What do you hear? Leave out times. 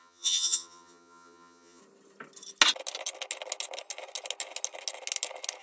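Kitchen knife cutting lemons on a wooden cutting board: a run of separate knocks and taps as the blade meets the board.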